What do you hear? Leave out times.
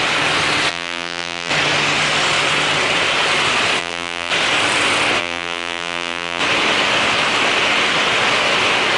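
Märklin H0 model trains running on the layout's metal track: a steady rushing whir of small wheels and motors.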